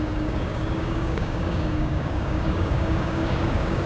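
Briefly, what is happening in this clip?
City street ambience: a steady traffic rumble with a constant low hum, slowly growing louder.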